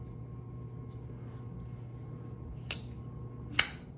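Two sharp clicks from a Kubey Raven folding knife being handled, about three seconds in and a second apart, over a faint steady hum.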